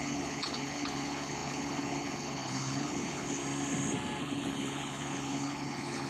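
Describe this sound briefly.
Engine of a compact articulated wheel loader running steadily, with a few sharp knocks.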